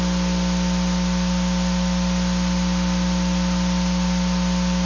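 Low, steady electrical hum with a faint hiss and no other sound.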